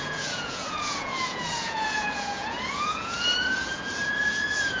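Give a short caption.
An emergency vehicle siren wailing.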